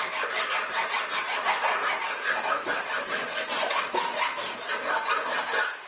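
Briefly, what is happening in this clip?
Hand file rasping back and forth over a metal bar in rapid, even strokes, taking the burrs off freshly drilled holes.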